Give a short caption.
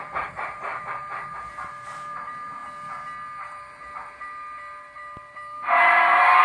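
Model steam locomotive's DCC sound decoder playing steam chuffs through its onboard speaker.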